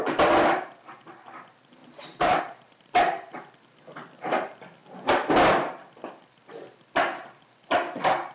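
A skateboard popping and clattering on a concrete floor during flip-trick attempts: about a dozen sharp knocks and slaps from the tail, deck and wheels hitting the ground. The longest clatter comes near the start.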